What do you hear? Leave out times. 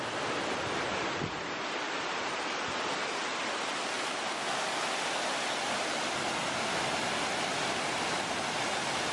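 Man-made waterfall cascading down stepped rock ledges into a pool.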